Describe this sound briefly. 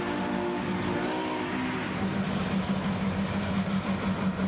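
Union Pacific E9 diesel units rolling past with a steady rumble.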